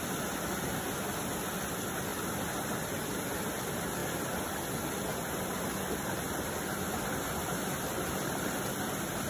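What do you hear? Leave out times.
Steady rushing noise of flowing water, as from a stream or small waterfall.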